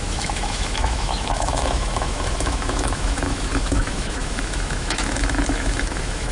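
Coffee poured from a black metal pot into a ceramic mug: a thin stream of liquid splashing and trickling into the cup, with a few small clicks. It starts about half a second in and trails off near the end.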